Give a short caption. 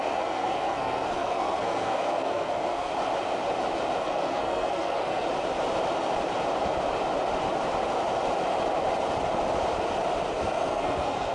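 Railway carriage running along the line, a steady noise of wheels on rails heard from inside the coach, no longer buffeted by wind on the microphone.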